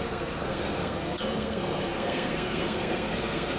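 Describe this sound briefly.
Steady background noise of a busy market street, with a few sharp clicks and knocks scattered through it.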